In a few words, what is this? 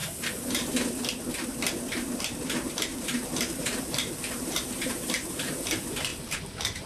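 rice mill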